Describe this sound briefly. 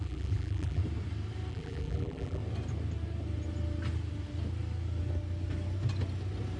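Small ride car's engine running steadily with a low, even hum, heard from on board.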